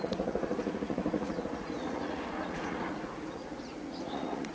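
Helicopter flying low overhead, its rotor blades beating in a rapid, even pulse that fades as it moves away. A few faint bird chirps sound over it.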